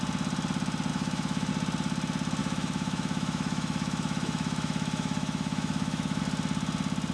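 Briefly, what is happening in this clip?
Pump running steadily, driving liquid through a flow meter under test.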